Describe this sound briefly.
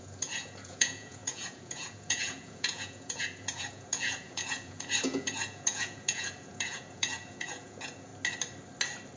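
Chopsticks scraping and tapping against a plate as chopped coriander and spring onion are pushed off it into a pot of squash soup.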